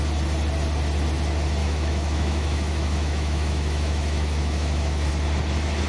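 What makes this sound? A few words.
band saw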